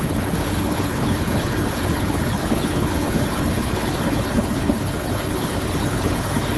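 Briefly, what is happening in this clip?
Steady drone of a helicopter's engine and rotor heard from inside the cabin: one constant hum over a broad, even rushing noise.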